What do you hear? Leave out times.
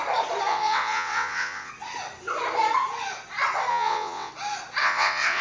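Children and adults laughing hard in repeated bursts during rough play.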